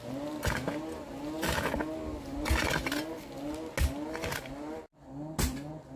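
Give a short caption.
Digging by hand with a hoe.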